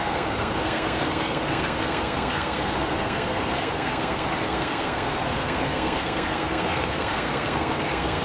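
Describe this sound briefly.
Paddle steamer's steam engine and engine-room machinery running: a steady, loud, even mechanical clatter with a constant hum underneath.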